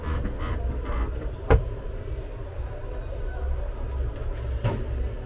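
Fold-down washbasin in a campervan washroom being swung down from its wall cabinet, with a sharp knock about one and a half seconds in and a lighter click about four and a half seconds in, over a steady low rumble.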